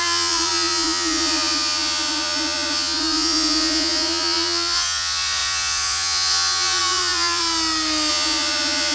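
Corded oscillating multi-tool with a straight razor blade running, cutting into the rubber tread of a tractor turf tire. A steady, high buzzing hum whose pitch sags twice as the blade bites into the rubber; it stops near the end.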